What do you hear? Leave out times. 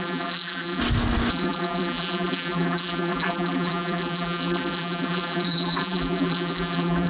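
Fettuccine in butter and parmesan sauce sizzling in a hot steel frying pan while being stirred and tossed with a wooden spoon, with a few light knocks of the spoon against the pan.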